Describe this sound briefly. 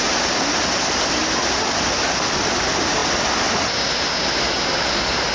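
Mountain river rushing over stones in shallow rapids: a steady, even roar of white water.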